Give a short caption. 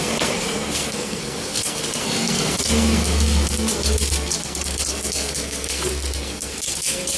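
Pork simmering in water in a wok, with scattered small pops and crackles.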